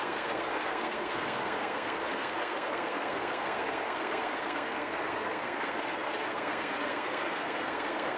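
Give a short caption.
Twisted Timbers, a Rocky Mountain Construction hybrid roller coaster, pulling its train up the chain lift hill: a steady, rapid clacking of the lift chain and anti-rollback ratchets that holds at an even level.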